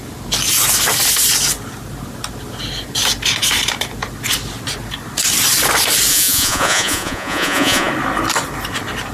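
Thin, flimsy pages of a paperback colouring book being turned by hand: three rustling page turns, each with a sharp crackle of paper.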